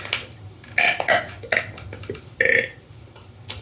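A child burping: two short burps about a second in, then another a little before three seconds.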